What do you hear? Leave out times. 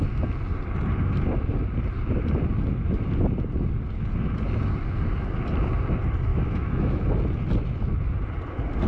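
Steady wind rushing over the microphone of a camera on a moving bike, with road noise underneath.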